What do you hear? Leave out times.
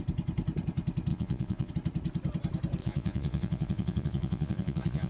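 Small wooden fishing boat's engine running steadily at cruising speed while the boat travels across the water, a low, even, fast-pulsing drone with no change in speed.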